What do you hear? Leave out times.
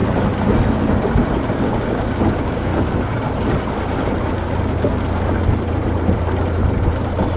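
A small boat's outboard motor running steadily at low cruising speed, with wind and water rushing past the hull.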